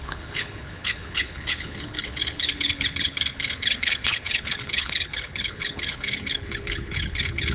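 Hawks calling during mating: a long run of short, high, sharp notes, a few at first and then about five or six a second, growing slightly louder.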